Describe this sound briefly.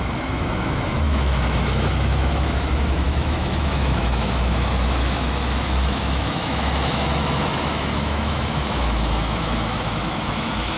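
Steady street traffic with city buses driving past.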